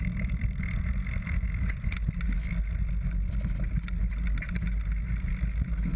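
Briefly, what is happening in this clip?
Mountain bike descending a rough dirt singletrack at speed, heard from a handlebar camera: a steady low rumble of wind buffeting the microphone, with constant small clicks and rattles from the tyres and bike over the rough ground.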